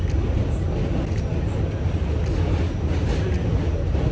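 Subway train running, heard from inside the car: a steady low rumble of wheels on the track.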